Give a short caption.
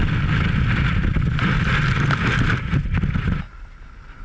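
Skis sliding and scraping through soft snow, a loud rushing noise mixed with wind on the microphone.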